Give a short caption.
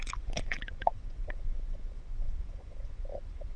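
Lake water gurgling and sloshing around a camera as it goes under the surface.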